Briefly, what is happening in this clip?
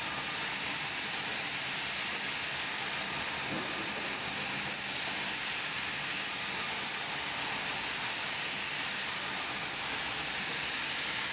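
Sawmill band saw running continuously and cutting boards as they are fed through it, making a loud, steady noise.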